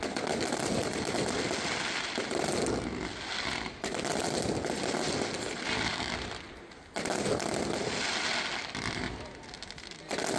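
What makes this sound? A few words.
fireworks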